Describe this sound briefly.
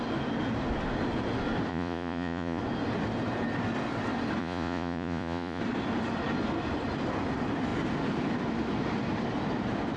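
Wheels of a BNSF intermodal freight train's trailer- and container-laden cars rolling past on the rails: a loud, steady noise that does not let up.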